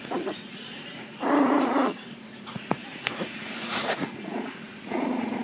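Miniature pinscher puppy growling twice in short bursts: once about one and a half seconds in (the loudest) and again near the end, with faint clicks between.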